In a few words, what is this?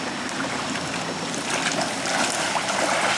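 water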